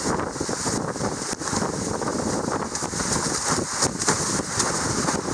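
Heavy wind buffeting the microphone, mixed with water rushing and splashing past a windsurf board sailing fast in a planing breeze.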